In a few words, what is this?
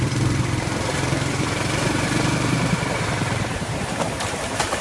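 motorbike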